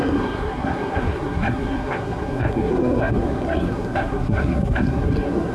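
Birds calling: a quick run of short, downward-inflected calls, two or three a second, several birds together, over a low rumble of wind on the microphone.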